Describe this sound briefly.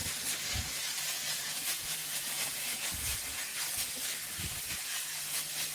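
Minced chicken frying in oil in a hot pan, sizzling steadily as the spices cook in, with a few soft knocks.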